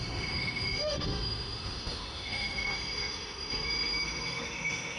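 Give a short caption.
Indian Railways passenger coach wheels and brakes squealing as the train slows to a stop at the platform: high whining tones come and go over the low rumble of the running gear.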